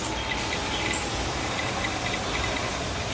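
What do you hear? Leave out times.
Steady faint room hum with a few light clicks.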